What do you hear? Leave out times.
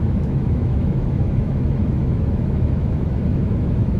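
Steady low cockpit noise of an Airbus A321 on short final approach: airflow over the flight deck and engine noise, holding even throughout.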